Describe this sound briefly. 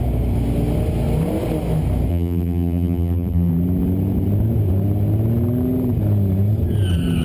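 1997 Toyota Supra's 3.0-litre single-turbo inline-six idling loud and lumpy, blipped up and down in short revs several times.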